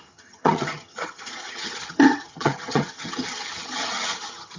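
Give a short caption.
Tissue paper rustling and crinkling as a sneaker is pulled out of a cardboard shoebox, mixed with several knocks of shoe and box against a wooden table.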